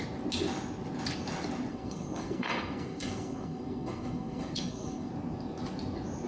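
Lychee's brittle skin cracked and peeled off by hand, giving a few sharp crackling clicks, the loudest just after the start and about two and a half seconds in, over a steady low hum.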